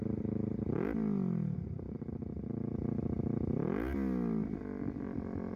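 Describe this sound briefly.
Kawasaki Z300's parallel-twin engine revved at standstill through an FRK aftermarket slip-on exhaust.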